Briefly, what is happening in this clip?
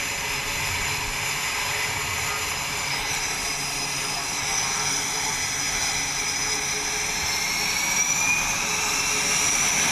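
F/A-18 jet engines running on a carrier flight deck, a loud steady whine with several high tones.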